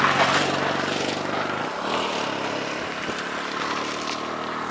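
An engine running steadily, a low droning hum whose pitch pattern shifts about two seconds in.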